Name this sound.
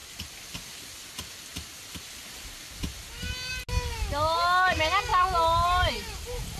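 voice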